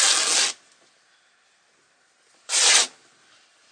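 Woven fabric of an Ikea duvet cover torn by hand along the grain in two quick rips: the first about two-thirds of a second long at the start, the second shorter about three seconds in.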